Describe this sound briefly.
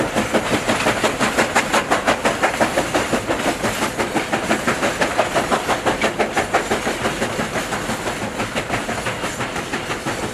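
Steam locomotive working hard, its exhaust chuffing in a rapid, even rhythm as it hauls a train.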